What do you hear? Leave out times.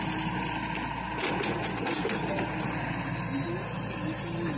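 John Deere compact excavator's diesel engine running steadily, its hydraulics rising and falling in pitch as the boom and bucket work the soil.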